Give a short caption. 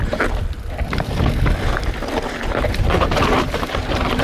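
Mountain bike descending fast down a steep dirt singletrack: a continuous rough rumble of knobby tyres over dirt and grass, with frequent rattles and knocks from the bike over bumps.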